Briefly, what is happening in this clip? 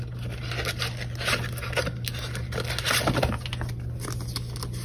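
Photocards and plastic binder sleeves being handled.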